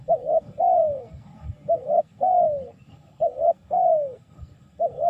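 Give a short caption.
Spotted dove cooing over and over with hardly a pause.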